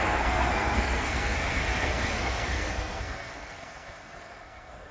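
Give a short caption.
Electric passenger train passing at speed.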